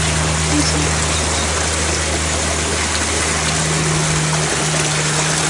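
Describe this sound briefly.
Small stream running and trickling over stones, an even rushing of water.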